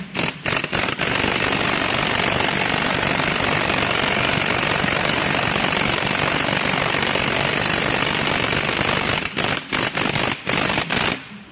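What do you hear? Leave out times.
Impact wrench hammering on a bushing press screw, pushing the original bushing out of a 1972 Datsun 510 lower control arm.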